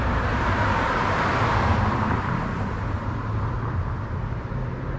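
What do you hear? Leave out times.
Road traffic: a car passes.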